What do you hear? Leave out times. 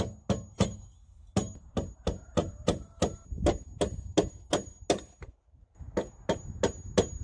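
Hammer driving nails through a metal joist hanger into a timber beam.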